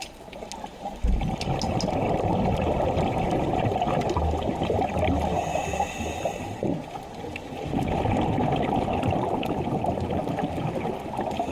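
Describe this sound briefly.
Scuba diver's breathing through a regulator, heard muffled through an underwater camera housing: continuous bubbling and gurgling.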